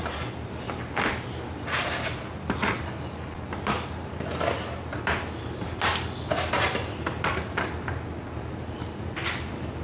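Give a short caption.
Baked biscuits being set down one by one on a metal wire cooling rack: a dozen or so light, irregular clicks and taps.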